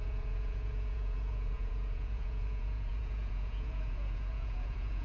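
Diesel engine of a Volvo construction machine running steadily, heard from inside its cab as a constant low drone.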